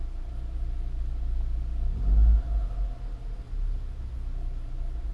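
Car engine idling, heard from inside the car, with a brief rise in revs about one and a half seconds in before settling back to idle.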